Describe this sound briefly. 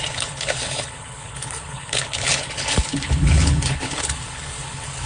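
Kitchen knife chopping food on a wooden cutting board.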